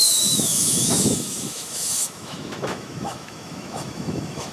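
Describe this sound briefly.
Narrow-gauge steam train running, heard from a carriage.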